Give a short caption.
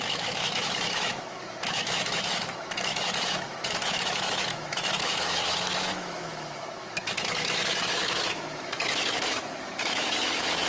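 The diesel engine of an old UTB tractor runs rough just after a cold start and is revved again and again. Its pitch rises and falls in repeated swells, with short dips each time it drops back.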